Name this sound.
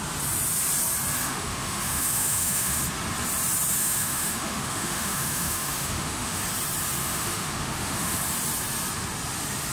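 spray gun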